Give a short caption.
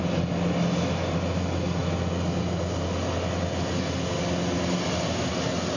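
Canadair amphibious water bombers' turboprop engines running under power as the planes skim low over the bay scooping water.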